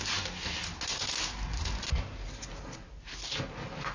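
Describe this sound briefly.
Irregular light knocks, taps and rustles from flour-dusted wicker proofing baskets and dough being handled, in two busy spells with quieter handling between.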